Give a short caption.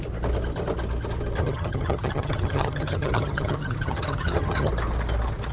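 A fishing boat's engine running steadily underway with a low, even hum, overlaid by scattered sharp clicks and knocks.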